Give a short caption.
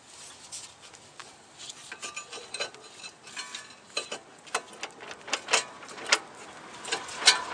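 Irregular metallic clicks and clinks of a front brake caliper and its bolts being handled and fitted over the brake rotor.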